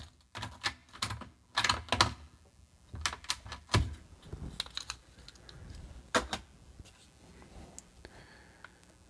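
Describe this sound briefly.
Irregular sharp clicks and clacks of the SID chip being worked out of its socket on a Commodore 64 motherboard, with small handling knocks.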